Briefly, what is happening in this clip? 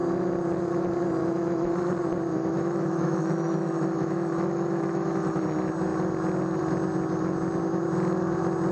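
The 18-11 2000kv brushless motors and 5030 propellers of a micro quadcopter whirring in flight, picked up by a GoPro mounted on the frame.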